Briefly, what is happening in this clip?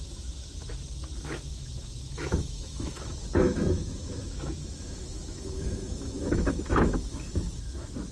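Wooden knocks and thuds of a homemade plywood bed platform being lifted, shifted and slid into a car's cargo area.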